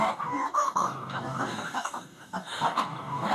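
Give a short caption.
A Welsh Terrier growling in play as it tugs on a toy, with a baby laughing in repeated short bursts of high giggles.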